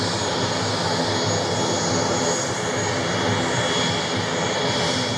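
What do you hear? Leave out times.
Airliner engines running steadily, with a high whine over the noise.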